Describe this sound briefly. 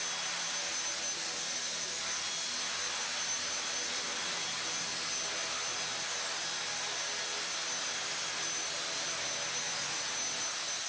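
HK450GT Pro 450-size electric RC helicopter flying low: its brushless motor, gears and spinning rotor blades make a steady whirring whine with a constant high-pitched tone.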